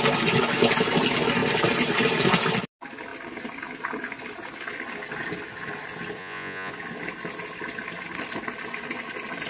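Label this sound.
water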